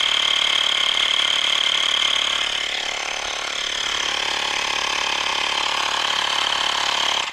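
Portable electric tyre inflator running steadily with a high whine while pumping up a punctured, patched front motorcycle inner tube, then switching itself off suddenly near the end.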